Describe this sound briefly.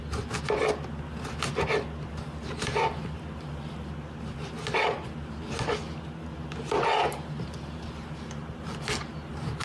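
Kitchen knife slicing white button mushrooms on a cutting board.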